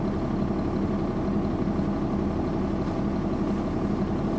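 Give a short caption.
Caterpillar C13 ACERT diesel engine of a 2009 NABI 416.15 transit bus idling, a steady hum whose pitch does not change.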